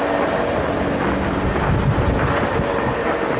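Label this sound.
wind noise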